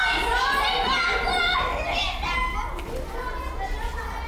Court-St.-Étienne, Belgique - La cour de récréation
Children playing in a school. It's the "college St-Etienne" and they are playing something like football.